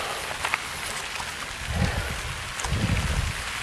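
Light rain falling steadily, an even hiss of drops with the odd drop ticking close to the microphone. Two muffled low thumps come about halfway through.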